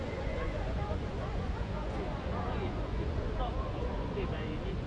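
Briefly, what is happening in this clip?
Busy street ambience: indistinct voices of people talking nearby over a steady low rumble of city traffic.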